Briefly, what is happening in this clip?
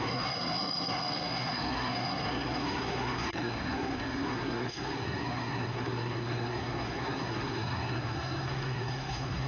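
Metra bilevel commuter train rolling past and braking, wheels and brakes squealing with falling tones as it slows and a high brake squeal shortly before it stops.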